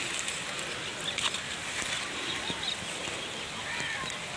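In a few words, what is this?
bird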